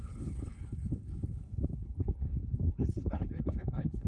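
Wind buffeting the microphone, a gusty low rumble, with a quick run of sharp clicks and knocks in the second half and a short bit of voice about three seconds in.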